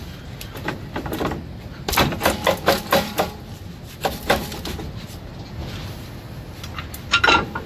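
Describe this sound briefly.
Irregular metallic clanks, clicks and scrapes of steel air-brake shoes and a steel pry bar being worked into place on a truck's drum brake assembly. Some knocks ring briefly.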